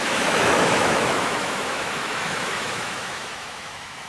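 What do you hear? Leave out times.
Surf washing onto a sandy beach, rising and falling in several slow swells, with some wind on the microphone.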